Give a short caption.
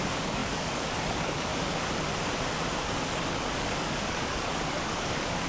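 Small mountain creek rushing over boulders into a pool, a loud, steady sound of fast whitewater that does not change.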